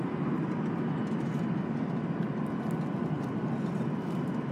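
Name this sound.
airliner cabin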